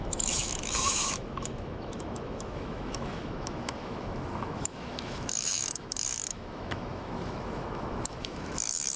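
Fishing reel's drag clicking in short bursts as a hooked fish pulls line off against the loosened drag: about half a second in, twice around five to six seconds, and again near the end.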